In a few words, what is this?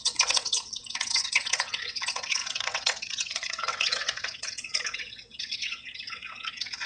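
draining water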